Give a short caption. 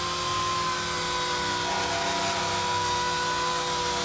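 Robot-held palm sander running steadily while wet-sanding a solid-surface panel: a constant motor whine that wavers and dips slightly in pitch as the pad works across the surface, over the hiss of the sanding.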